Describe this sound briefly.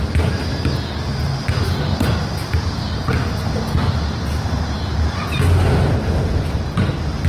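Basketball bouncing on a concrete court in single, unevenly spaced bounces.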